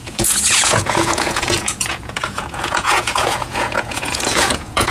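Cardboard and plastic toy packaging rustling and crinkling under the hands while scissors cut the plastic ties holding a doll to its cardboard backing, in irregular bursts with a sharper crack about five seconds in.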